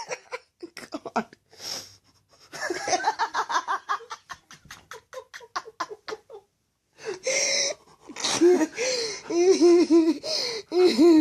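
Hard, breathless laughter: quick panting pulses of laughing in the first half, a short break about seven seconds in, then high-pitched wheezing, squealing laughter.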